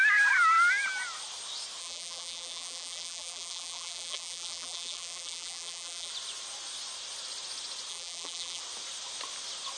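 Coyotes yipping and howling, several wavering high calls overlapping, trailing off about a second in. After that only a faint steady insect trill remains.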